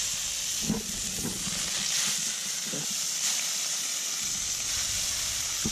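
Catfish fillets frying skin side down on a hot flat-top barbecue plate: a steady, even sizzle that starts abruptly.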